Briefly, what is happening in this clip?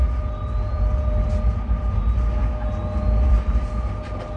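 A tram running along its track, heard from on board: a steady low rumble with a constant high whine over it and faint clicks now and then.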